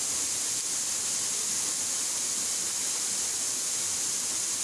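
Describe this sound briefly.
Steady splashing hiss of thin waterfalls falling down a rock face into a pool, even and unbroken, with most of its sound high-pitched.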